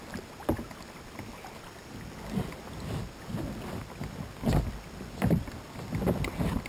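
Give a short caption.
Small boat being paddled on the river.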